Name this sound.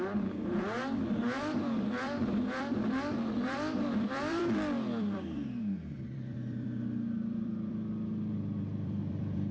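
car engine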